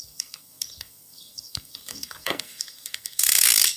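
Snap-off utility knife's blade slider ratcheting along its track near the end, a fast run of clicks lasting about half a second and by far the loudest sound. Before it, faint small clicks and crackles of soap being handled.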